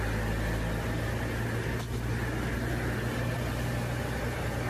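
Hurricane-force wind and heavy rain blowing hard and steadily, with wind buffeting the microphone and a steady low hum underneath.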